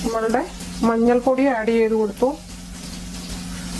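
Tomato and spice mixture sizzling faintly in oil in a kadai on a gas stove, under a steady low hum. A voice speaks through the first half or so.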